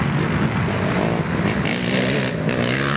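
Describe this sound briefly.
Several racing ATV engines running hard.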